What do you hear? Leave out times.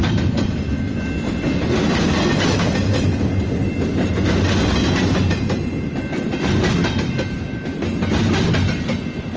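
Empty articulated double-stack well cars of a freight train rolling past at reduced speed.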